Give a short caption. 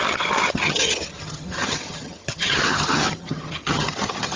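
A large sheet of bark being pried and peeled away from a freshly felled log with a wooden bark spud: repeated scraping, tearing and crackling as the bark parts from the wood.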